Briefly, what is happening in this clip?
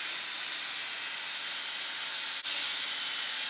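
Angle grinder with a thin cut-off wheel cutting through a steel engine valve held in a vise, a steady high-pitched grinding.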